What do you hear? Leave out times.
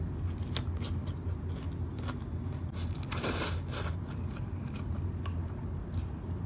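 Biting and chewing a crisp pickled cucumber: a few sharp crunches.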